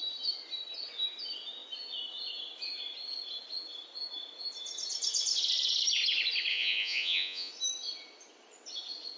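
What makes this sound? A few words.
bird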